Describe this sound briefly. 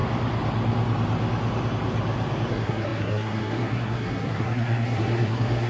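Fishing boat engine running steadily as the boat passes, a deep even hum with a fine rapid pulse over a wash of noise.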